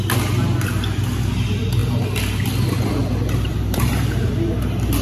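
Badminton hall sound: sharp racket strikes on shuttlecocks from the surrounding courts, one every second or two, over a steady low hum.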